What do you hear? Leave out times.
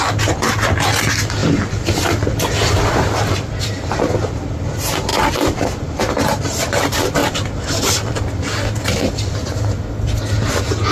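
Scissors cutting into a Wellensteyn Schneezauber jacket: irregular snips and fabric rustling and tearing.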